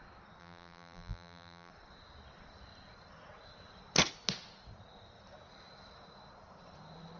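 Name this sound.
compound bow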